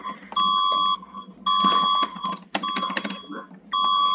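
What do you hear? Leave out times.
Emergency alert sounds, three in turn.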